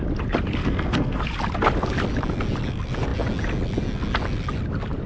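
Wind rumbling steadily on the microphone, with many short slaps and splashes of choppy water against a kayak's hull.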